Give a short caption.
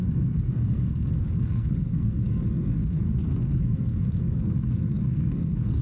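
Cabin noise inside a Boeing 737-800 climbing after takeoff: a steady, loud low rumble of its CFM56 jet engines at climb power and the rush of air past the fuselage.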